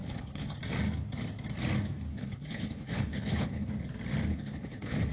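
An engine revving loudly in uneven swells, then cutting off suddenly at the very end.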